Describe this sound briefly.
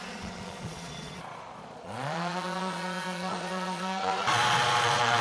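Chainsaw revving up and down in several bursts.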